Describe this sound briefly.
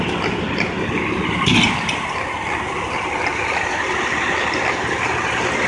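Steady street noise of idling heavy engines and traffic.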